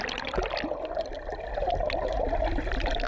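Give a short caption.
Sea kayak paddling.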